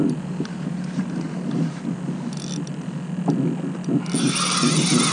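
A spinning fishing reel buzzing loudly for about two seconds near the end, its line under load from a hooked fish that is fighting. Under it runs a steady low noise of wind and water around the kayak, with small knocks.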